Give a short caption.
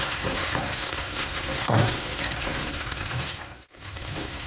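Oats and moong dal chilla batter sizzling on a hot tawa as it is poured and spread with a ladle. The sizzle starts suddenly and slowly fades, with a few sharp knocks along the way.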